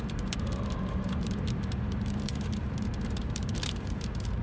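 Steady engine and road drone inside a moving car's cabin, with many scattered light ticks of raindrops hitting the windshield.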